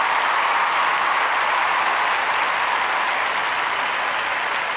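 Audience applauding, steady and even throughout.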